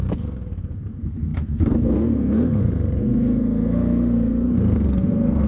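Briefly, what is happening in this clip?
Kawasaki KFX 700 V-Force quad's V-twin engine running as it is ridden slowly over rough ground, the throttle opened and eased several times.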